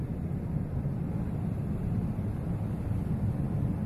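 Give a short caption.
Steady engine drone and road noise of a heavy vehicle climbing and cornering, heard from the cab, with wind buffeting the microphone.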